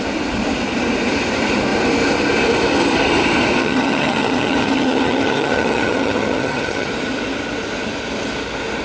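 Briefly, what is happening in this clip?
Small motorised rail track-inspection car (rot tok) running past on the rails.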